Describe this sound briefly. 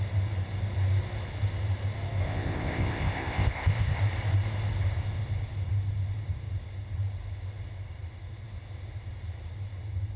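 Ford Mustang engine under hard driving on an autocross lap, pulling up in pitch in repeated bursts of acceleration between lifts, over a steady low rumble.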